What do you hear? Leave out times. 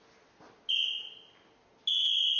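A high-pitched whistle blown in a series of short toots, about eight in all.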